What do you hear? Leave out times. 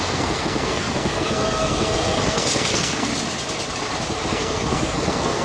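WAP7 electric locomotive's horn sounding one long, loud single-tone blast with a few short breaks.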